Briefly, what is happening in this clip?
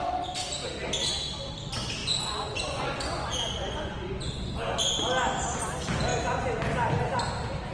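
Basketball game play: a ball bouncing on a hardwood court amid players' and spectators' shouts.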